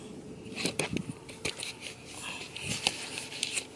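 Handling noise: scattered soft clicks and rustles as the camera is moved about, over a faint steady hum.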